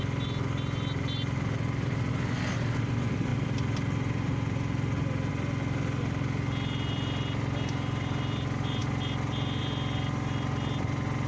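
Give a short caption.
Steady engine drone of the moving vehicle that carries the camera, at an even pace throughout.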